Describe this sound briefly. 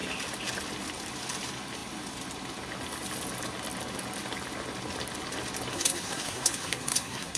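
Spicy fish braise boiling in a frying pan, bubbling steadily.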